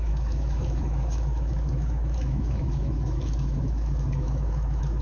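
Chevrolet Celta's engine and road noise heard from inside the cabin while driving, a steady low drone with no change in pace.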